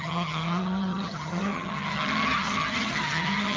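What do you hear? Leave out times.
Drift car's engine held high in the revs.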